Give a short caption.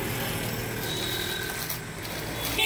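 A motor vehicle's engine running steadily.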